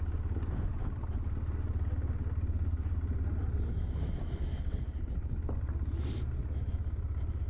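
KTM 390 Adventure's single-cylinder engine running steadily at low revs, a pulsing low note, as the motorcycle rolls slowly.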